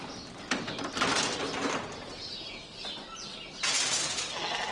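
Metal gates of a sheep weigh crate and handling race sliding and clanking as sheep move through, with short high squeaks in between. The loudest clatter comes about a second in and again near the four-second mark.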